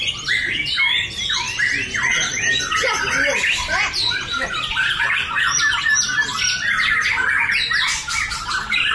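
Caged white-rumped shamas (murai batu) singing without a break: a dense run of quick rising and falling whistled notes and chattering phrases, overlapping from more than one bird.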